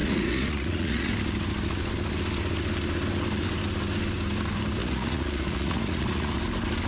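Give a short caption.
Off-road motorcycle engine running at a steady pace while riding, with a steady hiss of noise over it.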